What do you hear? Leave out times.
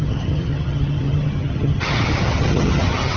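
Wind buffeting the microphone, a heavy fluctuating low rumble.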